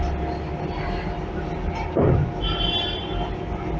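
Hydraulic elevator car travelling, with a steady hum and rumble. About two seconds in there is a sudden loud clunk, followed by a brief high squeal.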